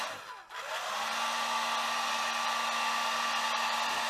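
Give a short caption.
Handheld blow dryer running steadily with a constant hum, heat-setting freshly airbrushed paint on a crankbait.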